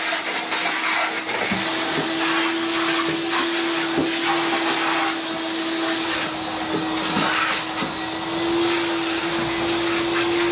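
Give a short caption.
Vacuum cleaner running steadily with its hose sucking debris out of a plastic refrigerator crisper drawer, with occasional knocks of the nozzle against the plastic.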